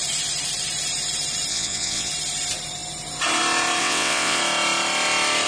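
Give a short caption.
Semi-automatic double-ended polishing machine running, its motor-driven polishing wheels working on stainless steel electric kettle bodies: a loud, steady whirring grind with several fixed tones.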